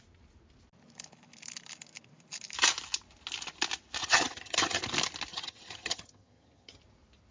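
Foil wrapper of a 1996 Upper Deck basketball card pack being torn open and peeled back: a run of crackling, crinkling tears that starts about half a second in and stops about six seconds in.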